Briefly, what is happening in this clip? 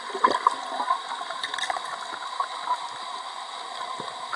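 Underwater ambience heard through a camera housing: a steady hiss with scattered faint clicks and crackles, and now and then the gurgle of bubbles from the diver.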